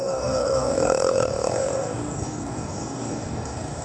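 A man's drawn-out hesitant "uhh" trails off quietly, then turns into a lower, faint hum from about halfway through.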